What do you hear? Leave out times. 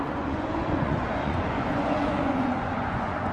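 Roadside outdoor noise.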